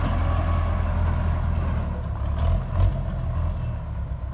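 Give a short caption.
Belarus tractor's diesel engine running steadily as it pulls a laser land leveler through loose soil.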